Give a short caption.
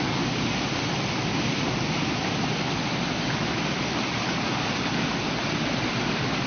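Waterfall and stream rushing over boulders, a steady full rush of water.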